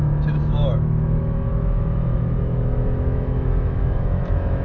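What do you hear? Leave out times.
Toyota 4Runner's 4.0-litre V6 heard from the cabin while towing a heavy enclosed trailer, working hard to get back up to speed.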